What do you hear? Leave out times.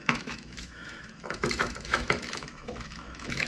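Hard plastic parts being handled and pushed into a moulded plastic diorama base: scattered light clicks and taps.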